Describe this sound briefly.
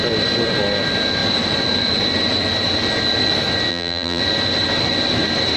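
Dog-chew snack production line machinery running: a steady, even mechanical drone with a constant high-pitched whine over it.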